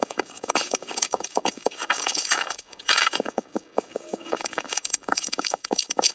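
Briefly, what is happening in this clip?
Tarot cards being dealt and turned over onto a mat.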